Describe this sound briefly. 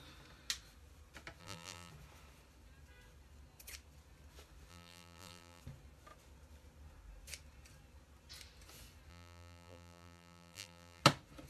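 Scissors snipping loose threads off a pieced fabric block: scattered faint single snips.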